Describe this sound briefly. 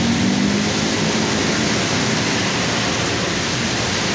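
Street traffic: engines of passing motor vehicles running steadily.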